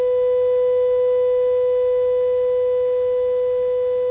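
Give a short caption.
A 500 Hz sine test tone heard through a Bugera V22 guitar amplifier's effects send with the reverb off, carrying faint higher overtones.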